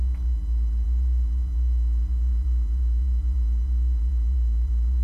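Steady low electrical mains hum from the sound system, an unchanging buzz with a few higher overtones.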